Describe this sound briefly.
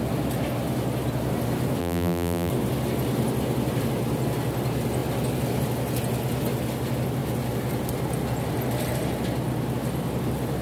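Dragão coffee ground-collector (recolhedora) working a coffee row, its machinery running with a steady low hum.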